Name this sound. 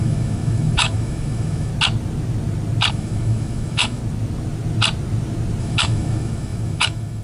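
clock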